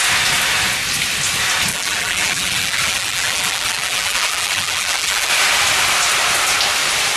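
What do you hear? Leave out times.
Water spraying from a sprinkler nozzle in a steady hiss and pattering like rain onto a hooded quilted poncho.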